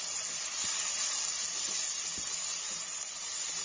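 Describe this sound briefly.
Drumstick (moringa pod) pieces frying in hot oil in a pan, a steady sizzle.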